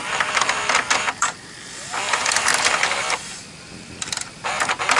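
Open VCR's tape-transport mechanism clicking and rattling in three quick bursts of rapid mechanical clicks.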